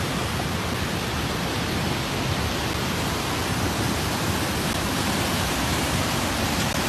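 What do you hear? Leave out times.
A fast river rushing through a narrow rock canyon: a loud, steady roar of churning water.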